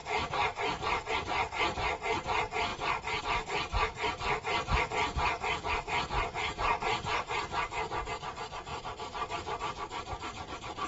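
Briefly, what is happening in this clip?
Steel chisel bevel, held in a Sharp Skate 4 honing guide, being rubbed back and forth on a wet sharpening stone.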